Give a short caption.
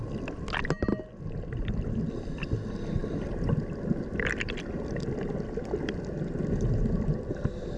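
Muffled underwater rush and bubbling of fin kicks churning the surface, heard through a GoPro's underwater housing. A few sharp clicks stand out.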